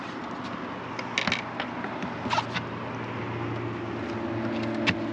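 A steady engine drone, joined about halfway through by a second, higher hum, with a few sharp clicks and knocks.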